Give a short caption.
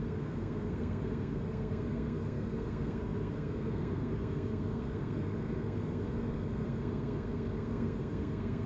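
Cabin noise inside an Airbus A220 during the climb after take-off: the steady, even roar of its Pratt & Whitney PW1500G geared turbofan engines and rushing airflow, with a faint steady hum running through it.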